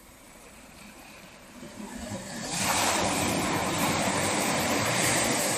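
Ocean wave breaking on the shore: a low rumble builds about two seconds in, then the surf washes in as a loud hiss for about three seconds and starts to ebb near the end.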